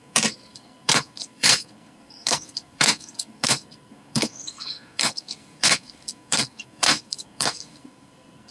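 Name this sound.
card holders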